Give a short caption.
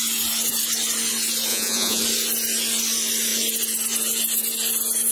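Kärcher electric pressure washer running, its motor and pump giving a steady hum under the hiss of the water jet. The owner says the washer is not working at full pressure and is far weaker than it used to be.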